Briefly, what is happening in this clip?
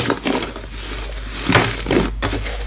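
Hands squeezing and pressing thick slime in a glass bowl: a dense run of wet crackling and popping as trapped air bursts out.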